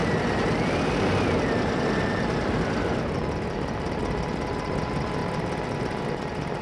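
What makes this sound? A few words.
engine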